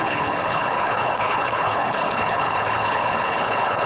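A run of faint, light ticks, about two to three a second, from a paint-loaded nail-art liner brush being tapped at its neck to splatter paint.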